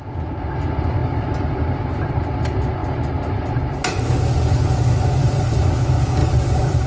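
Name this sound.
tongs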